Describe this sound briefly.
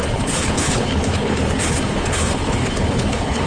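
Steady low electrical hum and hiss from running bench test equipment, with a few faint brief rustles.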